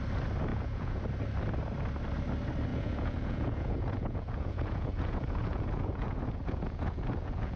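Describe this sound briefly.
KTM 1190 Adventure's V-twin engine running at road speed, with heavy wind noise on the microphone.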